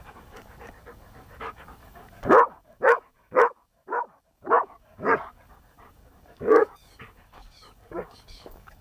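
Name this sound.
dog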